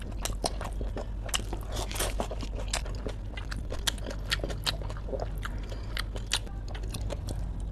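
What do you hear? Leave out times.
Crisp pani puri shells being cracked open and crunched, with chewing, many short sharp crunches in an irregular run, over a steady low hum.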